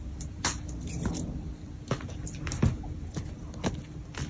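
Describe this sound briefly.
Soft scattered taps and fabric rustles of a cat swiping and pouncing at a string toy on a bedspread.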